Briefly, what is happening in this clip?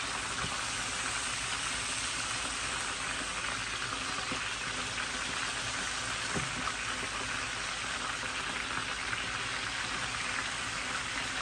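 Chicken leg quarters sizzling steadily in hot oil in an electric frying pan as they brown.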